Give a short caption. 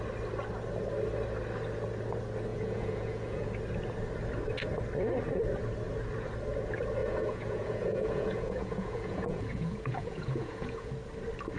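Muffled underwater sound heard through a camera submerged in a large aquarium tank: a steady low hum and water noise, broken by a few sharp clicks and knocks.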